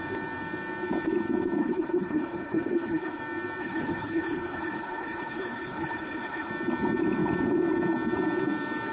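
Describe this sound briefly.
A scuba diver breathing out through a regulator underwater.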